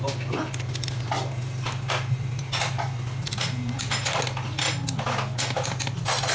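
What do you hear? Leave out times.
Irregular metallic clicks and clinks of hand tools and bolts against the bare block of a Suzuki K6A engine as a long-handled wrench tightens the bottom-end bolts. A steady low hum runs underneath.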